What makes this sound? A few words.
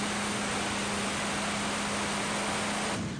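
tractor engine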